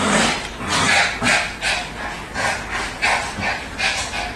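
Small dog panting hard, about two breaths a second, winded from running.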